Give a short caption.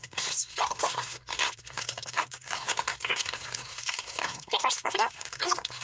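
A cardboard box wrapped in packing tape being torn open by hand: repeated ripping of cardboard and tape with crackling and crinkling, in uneven bursts.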